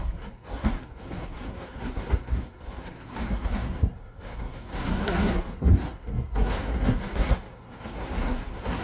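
Small dogs making faint, irregular sounds as they move about on a couch.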